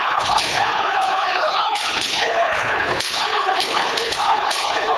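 Kendo players shouting kiai over one another while bamboo shinai clack and strike, with a few sharp cracks among them.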